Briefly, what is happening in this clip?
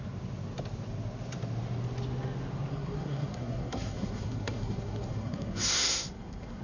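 SUV running at low speed, its engine hum and road noise heard from inside the cabin.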